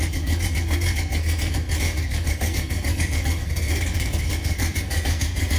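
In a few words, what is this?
truck engine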